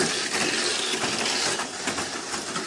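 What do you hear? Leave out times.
Tamiya Mini 4WD cars running laps on a plastic track: small electric motors whirring steadily, with a constant fine clatter of the cars against the track.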